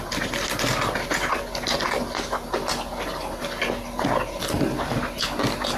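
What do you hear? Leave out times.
Close-miked eating sounds: chewing and mouth smacking, with many short, irregular clicks.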